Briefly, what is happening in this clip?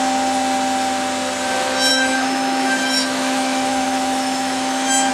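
A CNC router's 2.2 kW spindle, turning a 60 mm spoilboard surfacing cutter at about 12,000 rpm, takes a shallow facing cut across oak.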